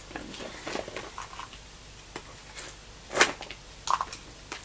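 Handling noises from a plastic Easter-egg container and its plastic eggs: scattered light clicks, knocks and rustles, with one louder knock about three and a half seconds in.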